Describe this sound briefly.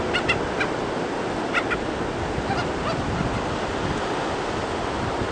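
Gulls calling overhead in short calls, a few at a time.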